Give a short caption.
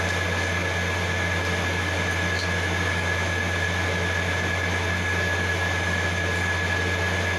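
Steady low machine hum with a constant high whine over it, from a running appliance in the room.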